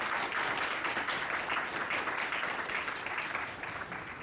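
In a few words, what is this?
applause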